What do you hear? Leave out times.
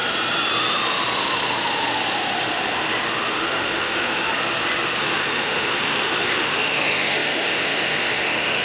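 Align T-REX 250 electric RC helicopter's motor and rotor whining.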